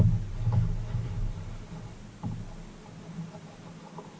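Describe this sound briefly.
Steel tap wrench and tap being handled at a bench vise: small irregular metallic clicks and clinks as the tap is fitted and the wrench set on the copper bar.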